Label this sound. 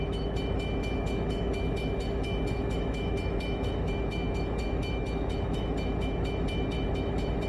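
diesel locomotive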